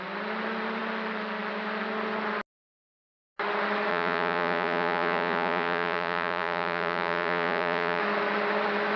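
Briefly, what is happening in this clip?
Quadcopter's electric motors and propellers buzzing in flight, heard from the camera on board, the pitch rising and falling as the throttle changes, over a steady rushing noise.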